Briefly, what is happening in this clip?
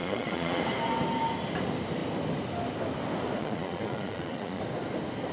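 Container wagons of an intermodal freight train rolling past at close range: a continuous rumble of steel wheels on rail.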